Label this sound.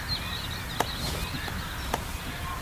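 crow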